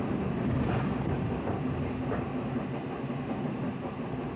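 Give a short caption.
EN57 electric multiple unit heard from inside the carriage while under way: its traction motor whine rises steadily in pitch as the train picks up speed.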